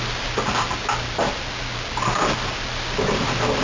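A few light clicks and knocks of objects being handled, the loudest about two and a half seconds in.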